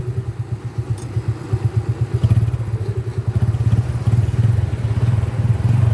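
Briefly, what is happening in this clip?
Motorcycle engine of a tricycle, heard from inside its sidecar, running with a steady low drone.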